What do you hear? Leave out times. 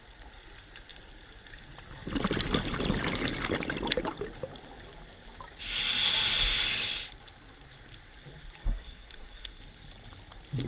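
Scuba diver breathing through a regulator.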